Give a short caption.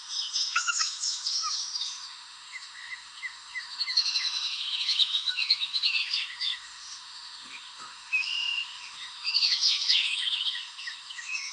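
Several birds singing and calling from the trees, a busy mix of rapid trills, repeated notes and chirps coming in bouts, with a faint steady high tone underneath.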